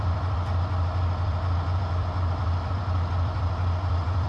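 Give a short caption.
Diesel train engine idling steadily: a loud low hum with a fast, even pulse.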